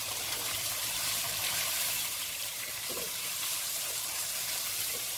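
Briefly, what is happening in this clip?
Boneless chicken sizzling in hot oil with fried onions and garlic in a nonstick wok.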